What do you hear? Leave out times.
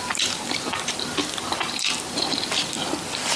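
A person eating close to the microphone: chewing a mouthful of rice dish, with many small, irregular wet mouth clicks.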